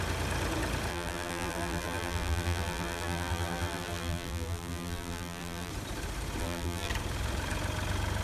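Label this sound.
tractor engine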